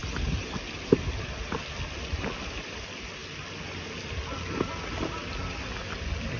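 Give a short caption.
Hooked coho salmon splashing at the surface as it is drawn into a landing net.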